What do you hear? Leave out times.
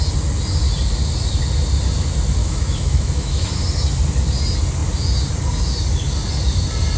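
Cicadas chirring in repeated pulsing phrases, over a steady low rumble.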